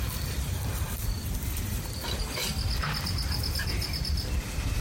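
A high, rapid chirping trill of about eight pulses a second, lasting about two seconds, starting about halfway through, with a few single faint chirps before it. A faint low rumble runs underneath.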